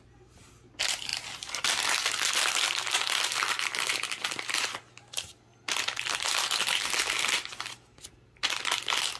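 Trading-card pack wrappers being crumpled and crinkled in three spells, starting about half a second in, with short pauses near the middle and near the end.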